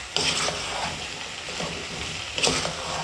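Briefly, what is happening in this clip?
Mixed vegetables sautéing in coconut oil in a nonstick pot, stirred with a wooden spatula: a steady sizzle broken by irregular scraping strokes of the spatula against the pot.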